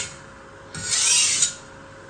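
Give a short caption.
Steel cleaver blade scraped back and forth across a whetstone in about six long strokes. After a short pause comes a quick series of short, crisp swishes as the freshly sharpened edge slices through sheets of paper to test its sharpness.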